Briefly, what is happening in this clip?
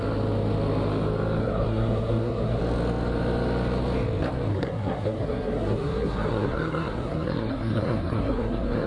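BMW F800GS parallel-twin motorcycle engine heard through its open exhaust, cruising at low, fairly steady revs.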